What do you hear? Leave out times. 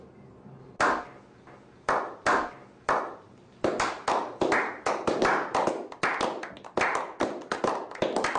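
A small group of people clapping slowly.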